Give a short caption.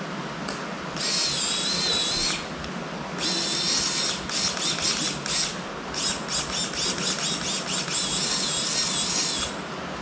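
Small electric screwdriver whirring in bursts while driving screws into a drone frame, with a high wavering whine.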